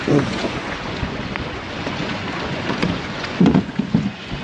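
Wind buffeting the microphone and choppy water lapping against a fishing kayak's hull, with a few light knocks of gear being handled.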